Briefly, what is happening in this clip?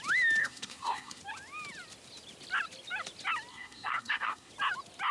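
Ethiopian wolves whining, squealing and yelping in many short, high-pitched calls, some sliding up and down in pitch.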